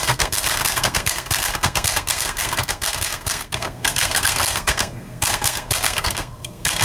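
Groma Kolibri portable typewriter being typed on fast: a rapid run of typebar strikes on the platen, broken by three brief pauses.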